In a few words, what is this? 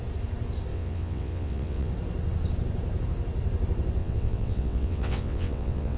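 makeup handling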